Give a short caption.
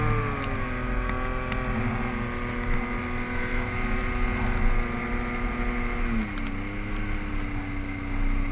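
Yamaha Nytro snowmobile's four-stroke engine running hard through deep powder.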